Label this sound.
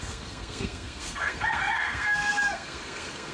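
rooster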